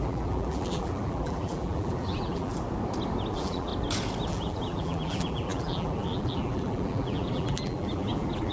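Small birds chirping in quick runs over a steady background noise, with one sharp click near the end.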